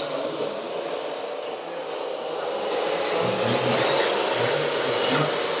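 Radio-controlled scale trucks and construction machines running: a steady whir of small electric motors and gears, with short high chirps now and then and a louder stretch from about three to four and a half seconds in.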